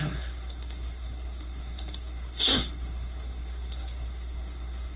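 A few faint scattered clicks of a computer keyboard or mouse over a low steady electrical hum. About two and a half seconds in there is one short breathy sound.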